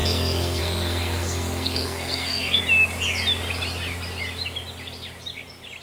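Birds chirping with short, quick calls over a low steady hum, the whole fading out to near silence by the end.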